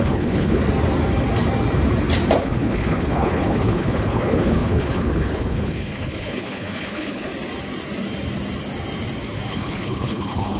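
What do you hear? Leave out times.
Jet aircraft noise: a steady high whine over a dense low rumble. A few sharp knocks cut through it.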